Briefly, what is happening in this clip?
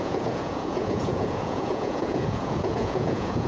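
Passenger coaches of an Indian Railways express train rolling past close by: a steady, dense rumble of wheels on rails, with wheels clicking over rail joints.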